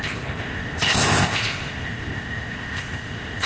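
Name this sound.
upholstery tool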